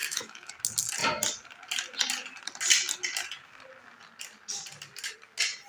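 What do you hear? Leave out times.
Marbles rolling down a plastic marble-run track of wavy tiles, rattling and clicking, and dropping into a toy truck's plastic trailer.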